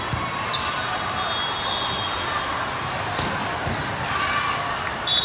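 Volleyball rally: the ball smacks off players' forearms and hands several times, with short high squeaks of shoes on the court. Spectators chatter steadily underneath.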